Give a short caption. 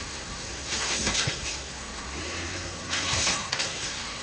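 CNC laser cutter cutting a decorative pattern through a steel door-skin sheet: a steady hiss.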